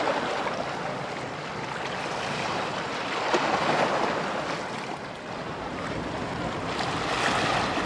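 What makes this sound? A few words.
wind and water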